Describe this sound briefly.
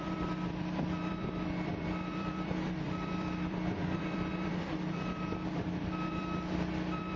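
Regular warning beeps from moving equipment over the steady drone of running rig machinery.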